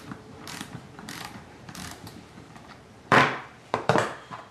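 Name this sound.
ratchet wrench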